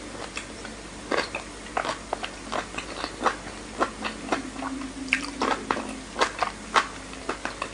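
Close-up wet mouth sounds of eating soy-marinated raw salmon: sucking a long soft strip into the mouth, then smacking and chewing, many short irregular wet clicks.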